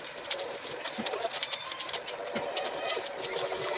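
Scissors cutting corrugated cardboard: a series of uneven, crisp snips, about two a second.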